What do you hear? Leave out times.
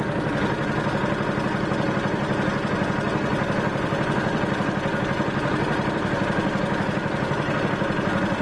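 A small fishing boat's engine running steadily at slow trolling speed, an even, unbroken drone.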